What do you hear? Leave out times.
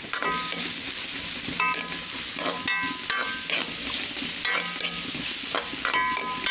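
Chopped onions and kanthari chillies sizzling in hot coconut oil in an iron kadai, with a steady hiss. A spatula is stirring them, and it scrapes against the pan several times with short ringing scrapes and clicks.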